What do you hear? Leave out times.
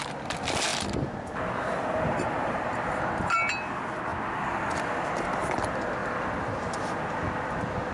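Gloved hands working on a refrigeration condensing unit.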